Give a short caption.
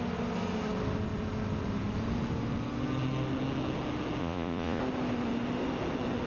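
MJX Bugs 3 quadcopter's brushless motors and propellers whining in flight.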